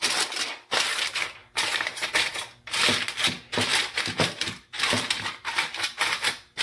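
Aluminum foil crinkling and crackling as it is laid over a baking pan and pressed and crimped down by hand, in a run of short crackly bursts with brief pauses between them.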